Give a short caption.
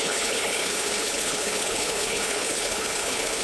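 Stationary belt sander running steadily, with a wooden razor handle scale pressed against the moving belt, its steady motor hum under a rough sanding hiss that strengthens and eases as the wood is worked.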